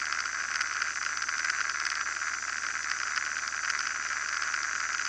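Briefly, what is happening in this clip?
Steady drone of an RV-9A light aircraft's engine and propeller with rushing wind, heard from inside the cockpit in level flight. It holds at one even, hissy pitch without change.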